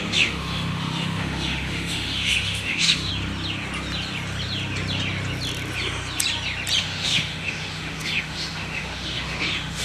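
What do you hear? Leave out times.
Birds chirping densely and rapidly.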